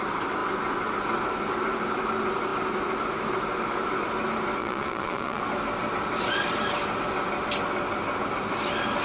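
HTMT TRM 30-ton spline rolling machine running with a steady mechanical noise, joined twice by a high-pitched squeal, about six and nine seconds in, and a single sharp click between them.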